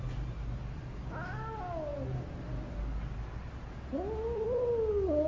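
A domestic cat yowling, drawn-out and wavering: a short cry about a second in, then a longer one that rises and falls before dropping away.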